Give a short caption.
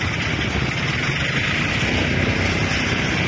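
Motorcycle and auto-rickshaw engines running in traffic on a flooded street, over a steady hiss.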